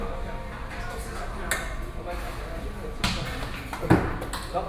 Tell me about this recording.
In the fast food restaurant, McDonald's, Please turn up the volume, Binaural recordings, Zoom H4n+ Soundman OKM II